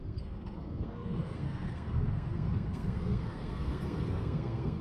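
Road traffic: motorcycles and cars running past, a steady low rumble.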